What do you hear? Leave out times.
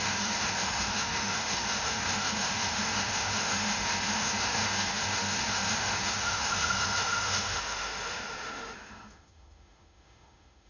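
Old metal lathe running steadily while a boring bar bores out a workpiece held in the chuck, to seat a bearing.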